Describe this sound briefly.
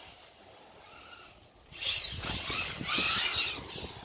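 Electric-converted Agama A8T 1/8-scale RC truggy, its 2650kv brushless motor and 120 A ESC whining as it accelerates and lets off.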